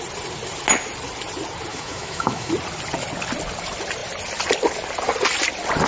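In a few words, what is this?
sledgehammer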